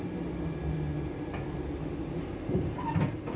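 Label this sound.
metro train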